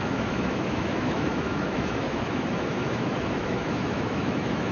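Industrial belt conveyor and plant machinery running in a crushing-plant hall: a loud, steady rush of noise with a faint steady whine over the first couple of seconds. It cuts off abruptly near the end.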